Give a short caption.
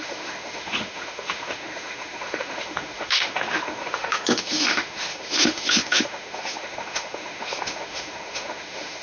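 Food preparation sounds: liquid seasoning drizzled from a spoon onto cabbage in a stainless steel bowl, dry powder poured into a steel bowl, and scattered sharp clinks and knocks of utensils on steel.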